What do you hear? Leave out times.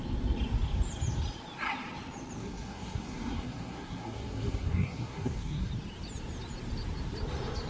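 Songbirds singing: scattered short high chirps and whistles, over a low rumble and a faint steady hum.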